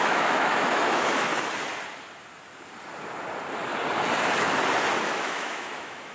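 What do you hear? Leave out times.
Baltic Sea surf washing onto a sandy beach.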